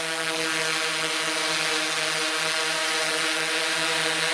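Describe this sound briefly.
Drone's motors and propellers whining steadily in flight.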